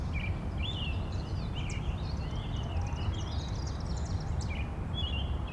Washington Park, South Doctor Martin Luther King Junior Drive, Chicago, IL, USA - Summer Walk 4
Recorded with Zoom H2. An Interactive walk through Washington Pk.
Cook County, Illinois, United States of America